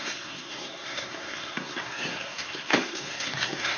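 A puppy's paws and claws clicking and scuffing on a wooden deck, with one louder knock about three seconds in.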